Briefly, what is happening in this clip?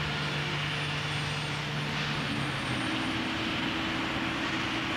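Steady machinery hum over outdoor noise.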